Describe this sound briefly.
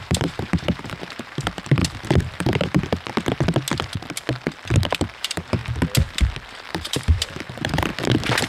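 Tent being pitched by hand: the tent's fabric rustling and crinkling, with tent poles clicking and clattering as they are fitted together and fed through the fabric. The crackling comes and goes in uneven spells.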